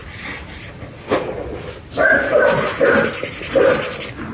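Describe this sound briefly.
A chimpanzee calling.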